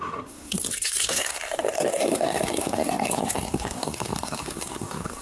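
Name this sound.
pouring liquid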